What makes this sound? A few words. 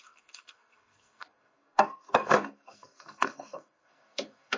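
mixing bowl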